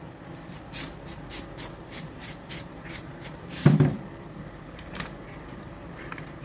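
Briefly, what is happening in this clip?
Kitchen handling noises: many light clicks and taps, with a few louder knocks standing out, two of them well apart and another after a brief break in the sound.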